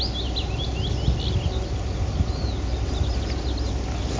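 Small songbirds chirping in quick runs of short high notes over a steady low rumble.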